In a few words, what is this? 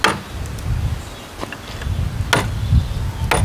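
woodworking tools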